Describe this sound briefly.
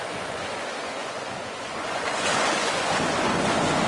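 Ocean surf breaking and washing around metal boxes standing in the shallows, the rush swelling several times as waves come in.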